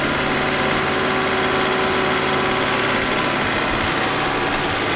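Skid steer engine idling steadily.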